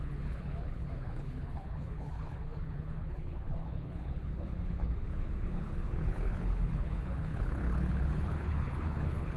Nanjing E. Rd., Zhongshan Dist. - on the Road
Walking on the road, Various shops voices, （Nanjing E. Rd., Zhongshan Dist.）from Songjiang Rd.to Jianguo N. Rd., Traffic Sound, Binaural recordings, Zoom H4n + Soundman OKM II